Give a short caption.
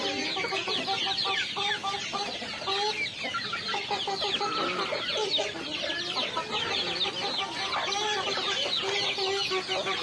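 A flock of young chickens clucking and peeping continuously as they feed, many quick high peeps overlapping lower repeated clucks and calls.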